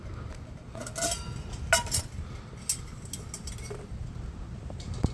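Scattered light clinks and taps of camp cookware being handled, a plastic drip coffee cone, its filter and lid, the clearest about two seconds in, over a steady low rumble.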